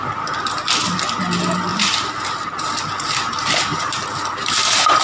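Plastic packaging around ceramic pots rustling and crinkling in short bursts as the pots are handled and unwrapped, with a sharper crackle about five seconds in. A faint steady high hum runs underneath.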